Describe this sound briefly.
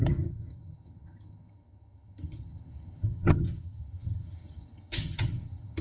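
Metal kitchen tongs clacking and knocking against a container as strips of marinated beef are lifted out: a handful of separate knocks with pauses between.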